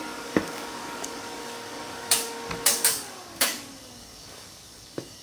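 Volvo S60 electric radiator cooling fan running with the engine off, then switching off about three seconds in and spinning down with a falling hum, with several sharp clicks around the moment it stops. The fan shutting off on its own is the sign that the replaced cooling fan module now works and the fan no longer stays on all the time.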